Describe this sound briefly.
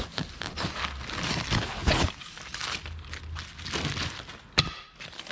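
Plastic bags and foam wrap crinkling and rustling in irregular bursts as a part is unwrapped from its packaging.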